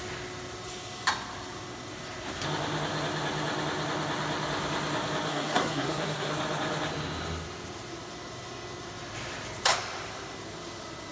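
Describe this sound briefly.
An automatic plastic-film winder's core-loading mechanism working through a cycle.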